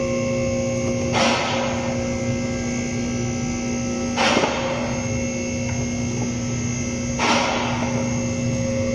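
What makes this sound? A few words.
electrical hum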